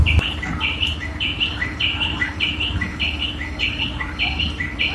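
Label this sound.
bird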